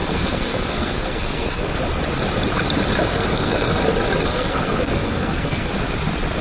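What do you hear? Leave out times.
Underwater reef ambience heard through a camera housing.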